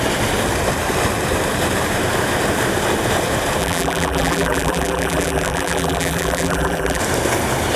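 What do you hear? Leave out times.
Fast, heavy spillway outflow rushing over rocks in a steady, unbroken noise.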